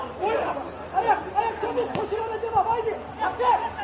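Several men's voices shouting and calling out to each other across a football pitch, overlapping. A single sharp knock comes about two seconds in.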